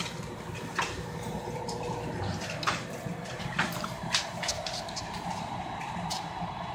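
Aquarium filter water trickling and splashing steadily, with a few sharp clicks scattered through it.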